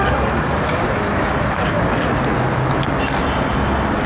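Steady background noise of a crowded hall with indistinct voices. A short pitched toot comes right at the start, and a few sharp clicks follow about two and three seconds in.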